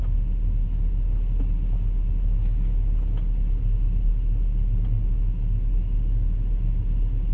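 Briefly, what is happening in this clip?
Steady low rumble of a passenger train running along the track, heard from inside the carriage.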